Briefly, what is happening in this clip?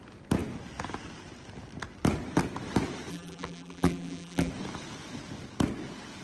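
Fireworks display.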